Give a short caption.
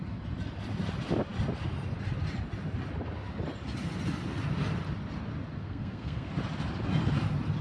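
Double-stack intermodal container train's well cars rolling past close by: a steady, loud rumble of steel wheels on rail, with clicks and knocks from the wheel trucks at the rail joints.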